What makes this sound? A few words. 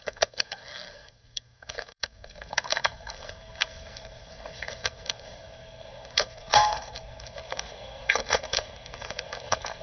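cassette recorder buttons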